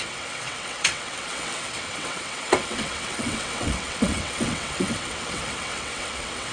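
Steady hiss of light rain, with a sharp click about a second in and another just under three seconds in, followed by a run of soft, low knocks.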